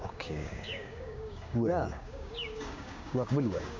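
A dove cooing in long, low, wavering notes, with small birds chirping faintly above it.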